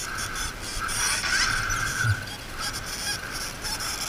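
ATV engine running faintly, a steady mid-pitched drone.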